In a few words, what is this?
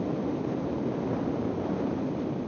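car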